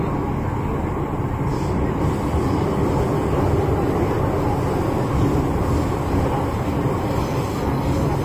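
MTR M-train electric metro train running, heard from inside the passenger carriage: a steady rumble of wheels, motors and tunnel noise.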